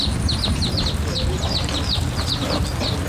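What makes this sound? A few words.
bird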